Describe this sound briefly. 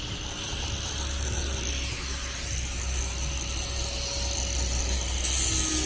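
Electric angle grinder fitted with a sanding attachment, running steadily with a thin whine as it sands wooden decking, over a steady low rumble.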